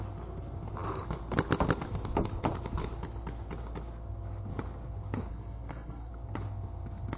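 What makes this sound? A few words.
paintball marker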